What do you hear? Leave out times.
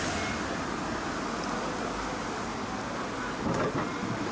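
City street traffic.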